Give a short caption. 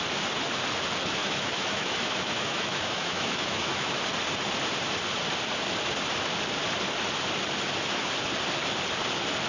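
A small waterfall pouring steadily over a rock ledge into a pool: an even, unbroken rush of splashing water.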